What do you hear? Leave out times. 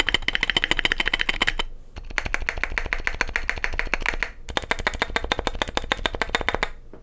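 Typing on an Epomaker GK68XS 65% keyboard with Akko CS tactile switches and Akko ASA keycaps, dampened with PE foam and StP 5k.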